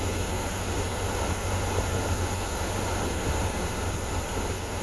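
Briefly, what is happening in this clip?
Steady low rumble and hiss of a car cabin: the car's running noise heard from inside, with no change in level.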